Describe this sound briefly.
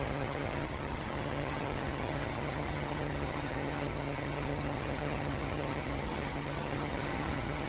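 Class D445 diesel locomotive drawing a passenger train away.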